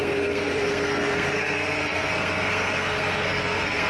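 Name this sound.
excavator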